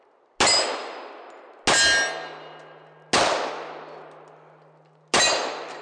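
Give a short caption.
Seven shots from a Colt 1911 .45 ACP pistol, fired at an uneven pace with a long pause before the last one.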